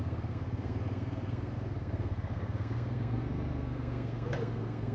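Lifan cargo motor tricycle's engine running steadily close by, a low, rapidly pulsing drone.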